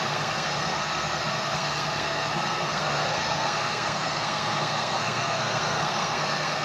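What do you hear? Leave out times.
Hot-air rework gun blowing a steady rush of air, heating a laptop chipset to melt its solder balls.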